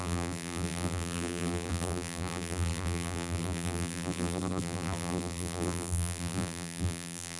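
Irregular soft knocks and thumps of handling around a stainless steel mixing bowl of dumpling dough, dying away near the end.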